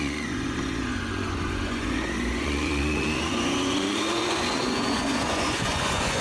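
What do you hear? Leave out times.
Motorcycle engine under way. Its pitch climbs as it accelerates and drops back at each gear change, several times over, with wind rushing over the microphone.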